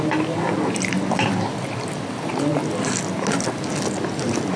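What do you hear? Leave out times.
A person chewing a mouthful of chicken curry and rice, eaten by hand, with soft wet mouth sounds and a few sharp clicks and smacks.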